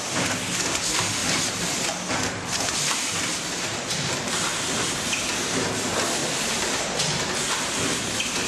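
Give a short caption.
Machinery of a double-lane cup filling and film-sealing line running.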